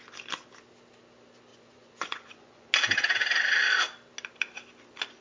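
Plastic rear lens cap clicking and tapping against a lens's metal bayonet mount as it is handled. A little past halfway it is twisted off with a loud grating scrape lasting about a second, followed by more light clicks.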